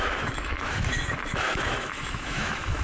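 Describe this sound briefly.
Mountain bike rolling along a dirt singletrack: steady tyre and riding noise with small clicks and rattles from the bike.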